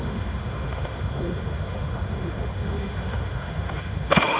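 Steady chorus of insects, a continuous high buzz at two pitches over a low rumble. A brief sharp sound near the end is the loudest moment.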